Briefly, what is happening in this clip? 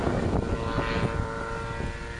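Gas-powered radio-controlled model float plane flying, its propeller engine running steadily with the pitch rising and falling several times.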